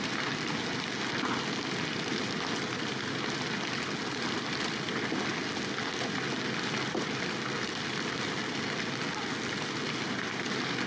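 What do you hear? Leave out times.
Wood-framed building burning fully: a steady crackling hiss of the fire, with scattered sharp pops of burning timber.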